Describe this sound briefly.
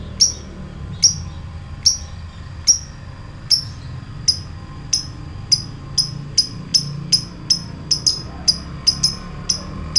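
Lovebird giving three loud, harsh calls.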